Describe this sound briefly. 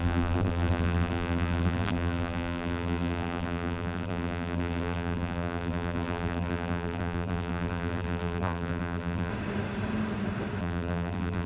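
Freight train of loaded coal hopper wagons rolling past close by.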